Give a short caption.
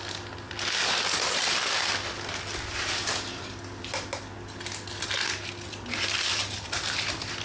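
Packing paper being crumpled and pulled off a motorcycle silencer by hand.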